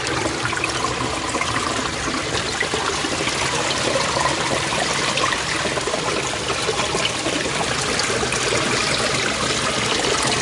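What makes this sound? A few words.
stream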